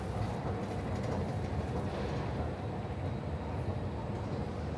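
Escalator running while it is ridden downward: a steady low mechanical rumble from its moving steps and drive.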